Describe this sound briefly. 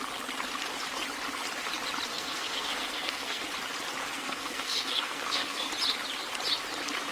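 Steady trickling, running-water sound.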